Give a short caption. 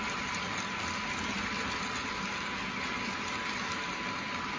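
Steady hum and hiss from a standing Roco H0 class 139 electric locomotive model's sound decoder, playing its stationary-locomotive sounds with a constant high tone.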